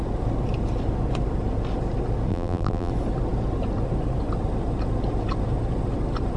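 Chewing of a rolled flour tortilla dipped in salsa, faint soft mouth clicks scattered through, over the steady low hum of a car's engine and air conditioning inside the cabin.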